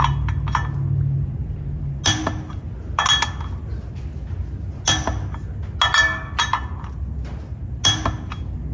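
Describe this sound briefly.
Sharp metallic clicks and clinks at irregular intervals from wrench and screwdriver work on the flex plate bolts, as they are torqued with the flex plate held by a screwdriver.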